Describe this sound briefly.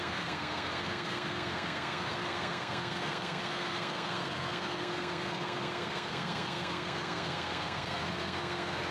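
John Deere 4066R compact diesel tractor running steadily with its PTO-driven Rhino rotary tiller churning soil: a constant mechanical drone with a steady whine.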